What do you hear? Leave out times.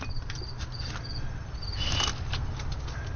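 Scattered clicks and knocks of hands and tools working on the exhaust parts under a pickup truck, over a steady low rumble, with short high bird chirps repeating now and then.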